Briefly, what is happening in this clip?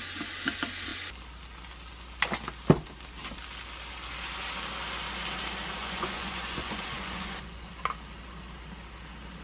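Diced pork, onion and zucchini sizzling in a nonstick frying pan while being stirred with a wooden spatula, with sharp knocks and scrapes of the spatula on the pan.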